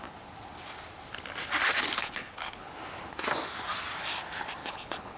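Book pages being handled and turned, paper rustling in a few short scratchy bursts, with one sharp click about two seconds in.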